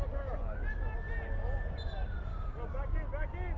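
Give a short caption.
An emergency-vehicle siren wailing: its pitch rises, holds, slowly falls.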